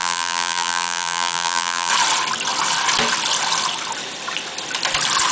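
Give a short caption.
Kitchen faucet spray running steadily, its streams splashing onto a bathing African grey parrot and the stainless steel sink.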